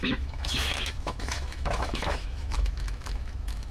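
Paper pages of a picture book being turned by hand: a series of short rustles and crinkles as the page is lifted, swept over and smoothed down.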